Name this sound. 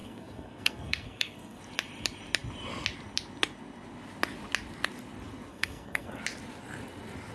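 clicks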